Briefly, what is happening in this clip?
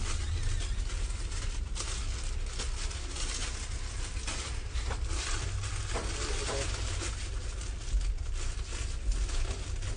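Packaged goods being handled: scattered crinkling of plastic packets and light clicks over a steady low rumble.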